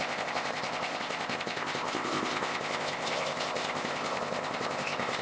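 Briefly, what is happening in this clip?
Gilson 8 HP gear-drive snowblower's single-cylinder engine running steadily, a fast even rattle of firing strokes.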